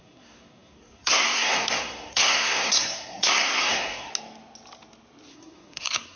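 Three unsuppressed shots from a Ruger 10/22 Takedown .22 LR rifle firing CCI subsonic ammunition, about a second apart, each trailing off in echo. Near the end come a few lighter clicks as the rifle's action is worked.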